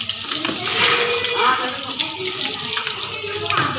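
Water spraying from a garden hose onto buffaloes as they are washed down, a steady rush and splash of water.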